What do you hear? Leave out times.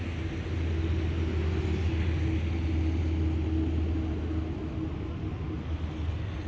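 Road traffic passing on a busy main road: car and motorcycle engines and tyre noise.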